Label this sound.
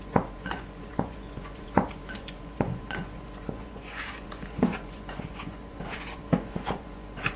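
dough mixing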